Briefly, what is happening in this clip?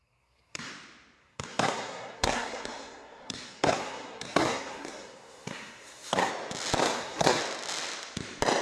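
Black Cat Bull Run, a 20-shot 200-gram firework cake, firing.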